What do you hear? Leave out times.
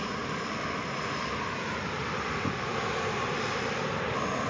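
C-130 Hercules turboprop engines and propellers running as the aircraft taxi.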